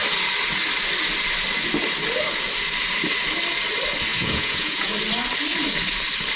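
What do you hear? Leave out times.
Steady rushing hiss of water.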